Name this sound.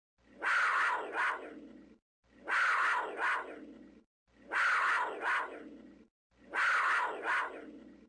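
big cat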